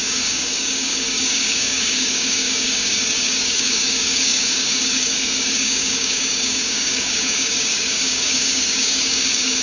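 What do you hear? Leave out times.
Paint spray booth's air handling running with a steady hum and hiss, together with the compressed-air hiss of a paint spray gun being used on a car hood.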